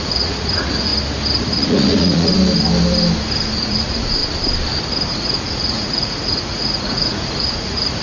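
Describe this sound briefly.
Crickets chirping: a quiet, steady, high, fast-pulsing trill.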